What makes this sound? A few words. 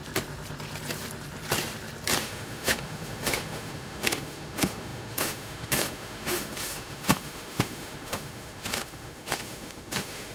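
hoe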